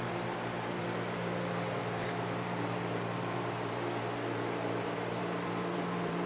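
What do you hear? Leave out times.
A steady machine hum with a low droning tone, unchanging throughout.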